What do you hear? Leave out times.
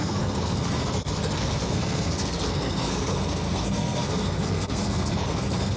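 Small steep-slope monorail car climbing its single rail, its drive unit giving a steady low mechanical rumble that does not let up.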